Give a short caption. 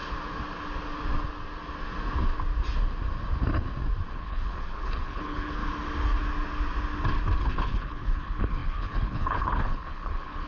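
Steady hum and rumble of woodworking shop machinery, with a few knocks and handling bumps as wood panels are moved.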